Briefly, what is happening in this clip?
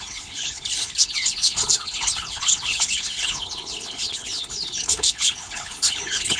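A flock of budgerigars chattering and warbling: a dense, unbroken stream of rapid high chirps from many birds at once.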